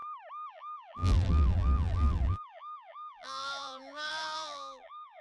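Police car siren in a fast yelp, a wail rising and falling about four times a second. About a second in, a loud rumbling noise runs over it for just over a second, and after that two blasts of a steady, chord-like tone sound over the siren.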